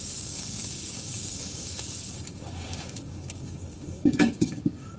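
A steady hiss from an open, steaming metal pot of meat over a wood fire fades out about two seconds in. Near the end come a few loud metallic clanks as the metal lid is set back on the pot.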